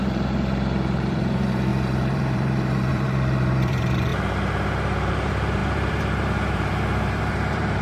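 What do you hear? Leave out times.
Tractor diesel engine running steadily while the hydraulic jack raises the tipping trolley to dump its load.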